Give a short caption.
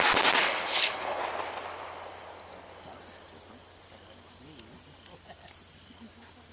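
Black Cat Magnum Artillery firework shell fired from its mortar tube.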